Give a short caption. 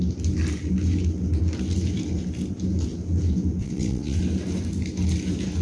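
Wet squelching and crackling of a plastic-gloved hand mixing marinated raw chicken pieces and vegetables in a roasting tray: many short irregular clicks over a steady low hum.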